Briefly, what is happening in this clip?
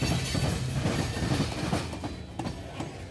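Loaded coal hopper cars of a freight train rolling slowly past.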